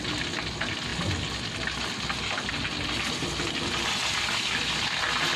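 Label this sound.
frying chicken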